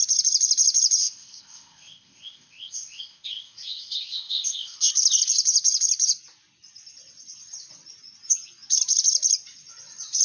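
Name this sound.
sunbird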